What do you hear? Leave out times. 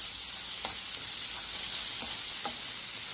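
Chopped onions and ginger-garlic paste sizzling in hot oil in a nonstick frying pan, stirred with a wooden spatula that knocks the pan a few times.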